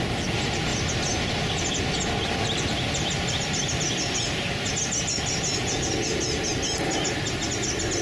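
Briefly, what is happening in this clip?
Outdoor ambience: a steady background hiss and hum, with runs of quick, high-pitched chirps throughout.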